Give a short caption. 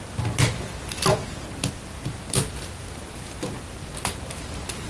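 K'nex plastic rods and connectors clicking and snapping together as they are fitted by hand: scattered sharp clicks.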